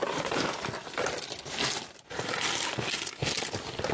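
A cardboard toy box with a clear plastic window being handled close to the microphone, its cardboard and plastic rustling and crinkling in a run of irregular bursts.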